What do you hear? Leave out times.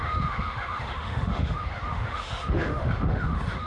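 Several emergency vehicle sirens wailing fast at once, their short rising-and-falling tones overlapping, over a loud, uneven low rumble.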